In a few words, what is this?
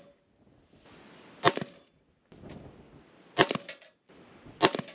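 rifle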